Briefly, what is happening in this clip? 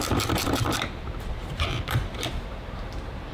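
Clicks, scrapes and rubbing of a Ferrari 348 fuel pump and its metal bracket being worked by hand on a workbench. A few single clicks come first.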